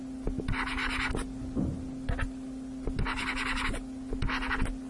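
Stylus scratching across a pen tablet in two short writing strokes, with a few sharp taps of the pen tip, over a steady low hum.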